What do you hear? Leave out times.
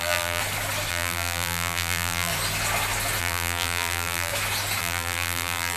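Steady rushing background noise with a constant low hum underneath, unchanging throughout.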